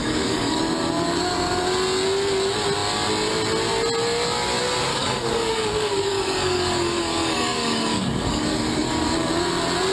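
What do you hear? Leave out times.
Race car engine heard from inside the cockpit at racing speed on an oval.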